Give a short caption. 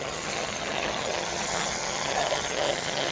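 Street ambience after rain: car tyres hissing on the wet road, growing slightly louder as a car approaches, with faint chatter of people walking by.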